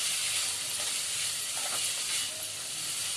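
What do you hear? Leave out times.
Chopped onions with green chillies and tomatoes sizzling as they fry in a pan, stirred with a spoon that knocks against the pan a few times. They are being fried until the raw smell goes.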